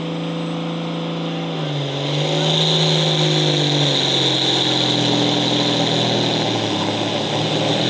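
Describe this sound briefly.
Diesel pulling tractor's engine running flat out as it drags the weight-transfer sled.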